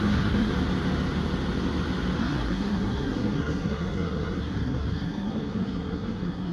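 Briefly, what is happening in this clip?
Diesel multiple unit pulling out of a station: its underfloor diesel engines run with a loud, deep, steady hum under power.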